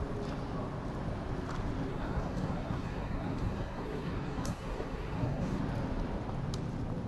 Voices, a plane and other noises in front of a mall at Kasinostrasse.